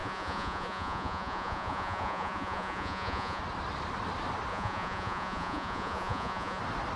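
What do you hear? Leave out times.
Boeing 777-200F freighter's GE90 jet engines running as it rolls along a wet runway: a steady, even rushing noise with a low rumble underneath.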